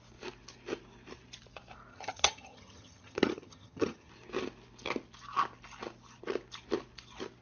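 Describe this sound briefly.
A block of ice bitten and chewed close to the microphone.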